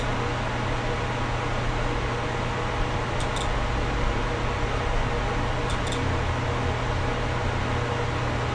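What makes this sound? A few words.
computer mouse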